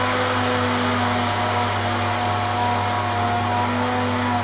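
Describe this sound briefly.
Steady electrical hum with a hiss over it, holding several fixed pitches without change.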